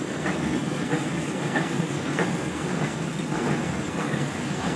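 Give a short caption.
Paper plate lamination machine running steadily, its rollers turning and feeding film, giving a continuous mechanical running noise with a light clatter through it.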